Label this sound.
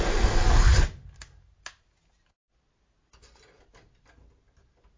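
cordless drill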